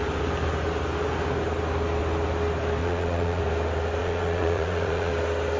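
Bobcat skid-steer loader's diesel engine running steadily as the machine drives slowly past, with a steady whine over its low drone.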